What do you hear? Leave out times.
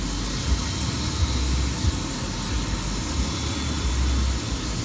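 Light turbine helicopter running on the ground with its rotor turning: a steady engine roar with a thin high turbine whine that climbs slowly in pitch, and uneven low thuds underneath.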